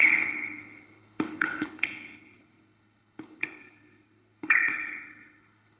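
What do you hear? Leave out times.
Water drops falling one at a time onto a hard, resonant surface, each landing as a sharp click with a short ringing ping at the same pitch.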